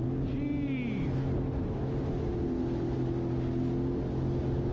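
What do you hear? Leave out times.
A Sea-Doo GTX 170 personal watercraft's three-cylinder Rotax engine runs under way on the water, its pitch stepping down and back up several times as the throttle is eased and reopened. Under it is a steady rush of water and wind.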